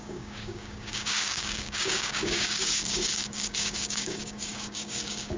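Handling noise: a run of scratchy rubbing rasps, starting about a second in and dying away near the end, over a faint steady hum.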